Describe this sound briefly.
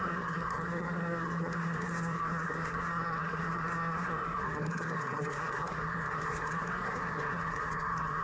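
Car engine running at a steady, low speed, heard from inside the cabin as an even drone.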